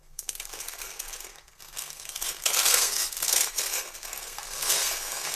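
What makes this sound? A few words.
wrapping paper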